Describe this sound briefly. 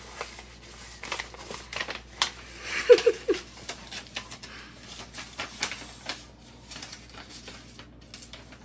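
Sheets of paper rustling and crinkling as they are handled and unfolded, with scattered light clicks and taps.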